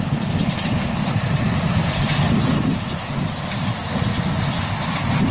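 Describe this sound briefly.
New Holland T7.210 tractor engine running steadily under load as it drives a Massey Ferguson 186 small square baler, with the baler's mechanism knocking repeatedly as it packs straw.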